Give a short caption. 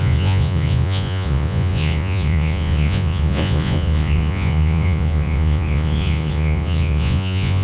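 Outdoor background: small birds chirping on and off over a steady low hum, with a few faint clicks.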